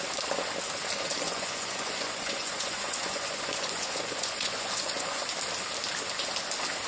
soft rain and gutter
rain soft water dripping gutter
rain, soft, water